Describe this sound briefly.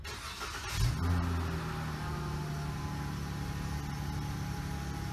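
Two short car-horn chirps.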